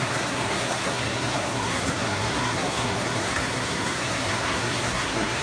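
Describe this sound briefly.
Chicken and potato curry simmering in a wok on a gas burner: a steady sizzling hiss with faint ticks of popping bubbles, while a nylon spatula stirs it.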